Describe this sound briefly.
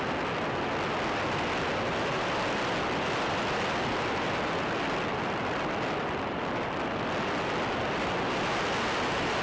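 Loud, steady rush of wind buffeting the microphone of a camera mounted on a flying RC glider.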